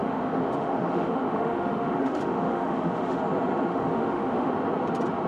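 Gas forge burner running with a steady rushing roar while a knife blade heats inside it to hardening temperature, with a few faint clicks.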